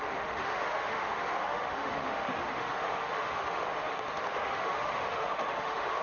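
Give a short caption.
Indian Railways intercity express passenger coaches passing close by at speed: a loud, steady noise of steel wheels running on the rails.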